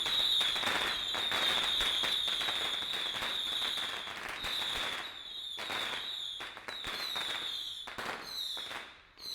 Firecrackers and fireworks, Traffic sound